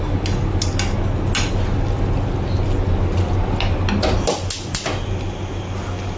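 Wooden chopsticks tapping and clicking against a nonstick frying pan while stirring spaghetti: scattered light taps, then a quick run of louder clicks about three and a half to four and a half seconds in, over a steady low hum.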